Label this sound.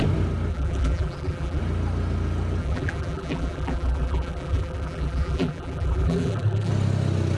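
car engine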